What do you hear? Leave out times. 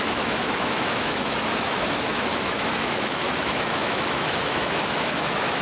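Fast mountain stream rushing over rocks in whitewater rapids: a steady, unbroken rush of water.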